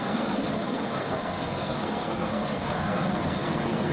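Steady hiss of escaping steam from a quarter-scale live-steam model of a W.G. Bagnall 0-4-0 saddle-tank contractor's locomotive.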